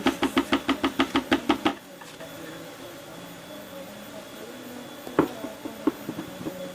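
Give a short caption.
Plastic bucket being rapidly tapped to shake Apis cerana bees out of it.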